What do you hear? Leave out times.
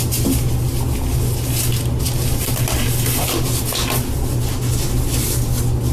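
Blue nitrile gloves being pulled onto the hands: rustling with a series of sharp snaps, over a steady low hum.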